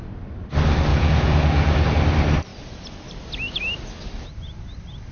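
Steady river-traffic ambience of boats on a wide river, a loud rush over a deep rumble. It starts about half a second in and cuts off abruptly just under two seconds later. Then a bird chirps several quick, sweeping calls.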